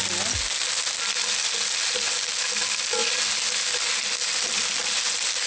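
Sliced onion and green onion sizzling in oil in a frying pan, with a steady hiss, while wooden chopsticks stir them and tap and scrape the pan now and then.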